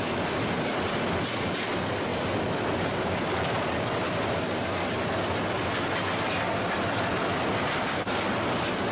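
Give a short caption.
Steady metallic rumble and clatter of steel rolling-mill machinery, as hot bars run over roller tables and through the mill.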